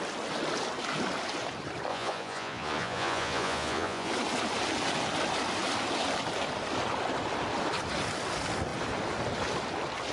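Sea water rushing and splashing steadily along the bow and hull of a sailing yacht under way at speed, with wind buffeting the microphone.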